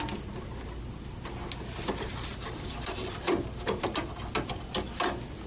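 Plastic feed rollers in a Dell 5110cn laser printer being unclipped and slid off their metal shaft. Their locking tabs and the rollers give a run of sharp small clicks and taps, starting about two seconds in.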